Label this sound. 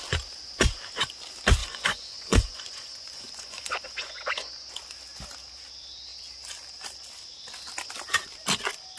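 chopping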